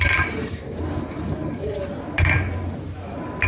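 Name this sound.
rolling pin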